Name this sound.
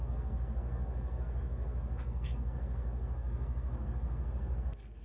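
dog sniffing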